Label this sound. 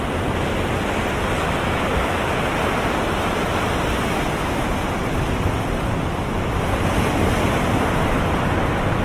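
ocean waves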